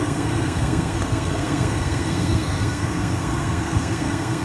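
Steady rush of air with a faint motor whine from the retrofit electric A/C blower fan in a Land Rover Defender, blowing through a centre dash vent.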